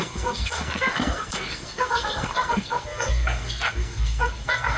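Metal parts of an electric planer clicking and knocking while it is taken apart by hand, with dull handling thumps.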